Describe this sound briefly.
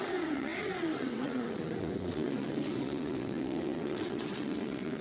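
A group of motorcycles riding off together, many engines running and revving at once.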